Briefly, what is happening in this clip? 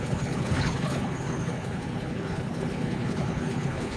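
Cabin running sound of a Nissan Diesel Space Arrow RA coach at expressway speed: its inline-six turbo diesel hums steadily under road and tyre noise.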